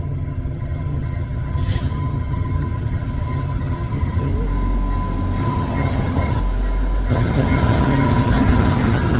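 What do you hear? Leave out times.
VIA Rail passenger train pulling into the station.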